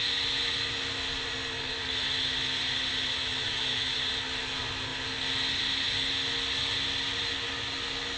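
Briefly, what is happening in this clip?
Honda TRX400EX quad's single-cylinder four-stroke engine running steadily at cruising speed.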